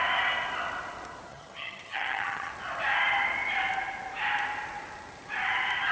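A pack of hare hounds baying as they run a hare's track, several voices overlapping in long drawn-out bays. The chorus swells and fades in waves, dropping off briefly about one and a half seconds in and again near the end.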